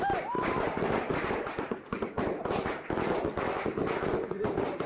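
Firecrackers going off on the ground in a rapid, uneven run of bangs and crackles, with a brief whistling tone that dips and rises in the first second.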